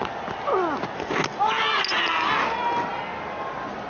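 Cricketers' voices shouting out on the field, two high calls about a second apart, the second held for about a second, with a few sharp clicks before them.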